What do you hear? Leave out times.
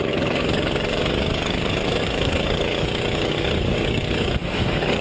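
Go-kart engine heard from the driver's seat, running hard with its pitch rising and falling as the kart speeds up and slows through the corners.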